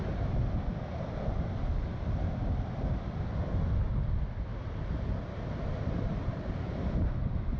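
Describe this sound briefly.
Heavy storm surf breaking onto rocks and concrete breakwater blocks, with strong wind buffeting the microphone.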